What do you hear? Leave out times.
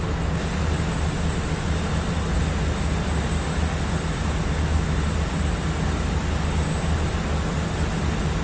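Jet airliner cabin noise in cruise flight: a steady, even rush of engine and airflow with a low hum, and a thin high whine on top.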